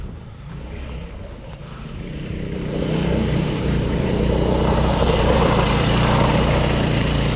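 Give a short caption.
Small gasoline engine of a go-kart running steadily.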